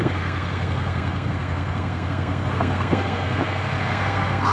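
Ducati Scrambler motorcycle engine running steadily while riding a rough dirt track, with a brief higher-pitched sound near the end.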